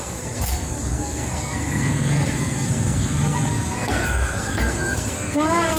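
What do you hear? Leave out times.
A rooster crowing.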